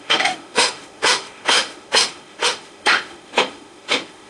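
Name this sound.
band saw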